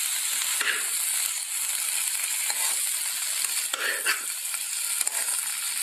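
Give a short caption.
Broccoli, potato and carrot sabzi sizzling in oil in a kadai as chopped tomatoes are stirred in with a metal spatula. The steady sizzle is broken by a few short scrapes and clicks of the spatula against the pan.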